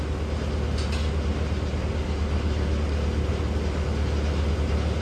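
A passenger boat's engine running steadily, a low drone heard from inside the cabin with water rushing along the hull, and a brief hiss about a second in.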